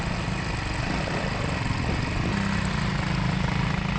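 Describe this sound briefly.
Small ATV buggy engine running steadily close by.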